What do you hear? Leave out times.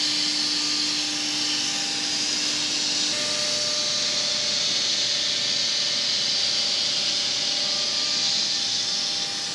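Holztek CNC-2500A horizontal CNC boring machine running: a steady rushing hiss with several steady whining tones from its drilling heads.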